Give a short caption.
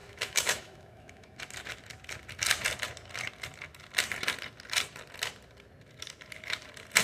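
Stickerless plastic 3×3 speed cube being turned fast by hand in a timed solve: rapid runs of clicking layer turns, broken by a few short pauses.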